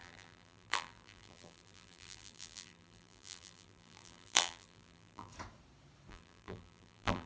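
A few sharp knocks and clicks in a kitchen, about a second in, a little past halfway (the loudest) and near the end, with fainter clicks between: someone off camera handling cupboards and containers while fetching salt.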